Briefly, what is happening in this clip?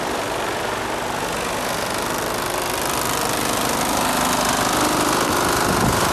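Mercedes Actros 2545's 12.8-litre straight-six diesel idling steadily.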